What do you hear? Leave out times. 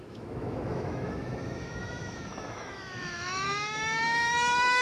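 A siren wailing.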